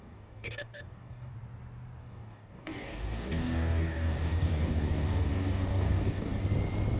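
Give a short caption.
A Blade QX3 quadcopter's electric motors, heard from on board.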